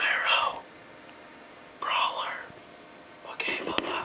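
A person whispering three short phrases, breathy and unvoiced.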